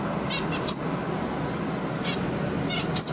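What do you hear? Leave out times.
Zebra finches giving short nasal beeping calls now and then over a steady hum, with a few sharp wooden knocks as the wooden nest box is handled.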